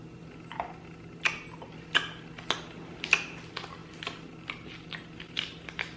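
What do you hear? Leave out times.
A person chewing a soft piece of candy.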